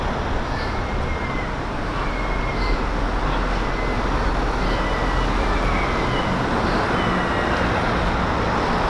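Steady street noise of road traffic, a dense hiss over a deep rumble.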